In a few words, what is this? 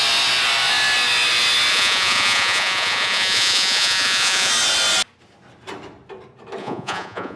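grinder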